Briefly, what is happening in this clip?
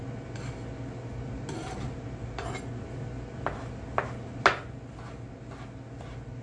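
Kitchen knife knocking on a plastic cutting board in irregular, separate clicks as a thin egg omelette is sliced into strips.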